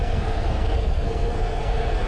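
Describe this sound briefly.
Wind buffeting the microphone on a Brompton folding bike ridden fast downhill, over a steady droning hum, with a few light clicks and rattles.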